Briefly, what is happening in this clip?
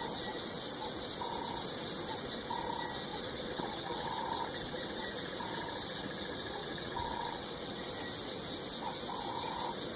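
A steady, high-pitched insect chorus with a fine rapid pulse.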